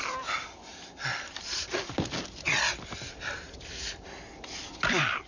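A man breathing hard and grunting in short bursts with effort, among a few short knocks and scrapes of small objects being worked against wood.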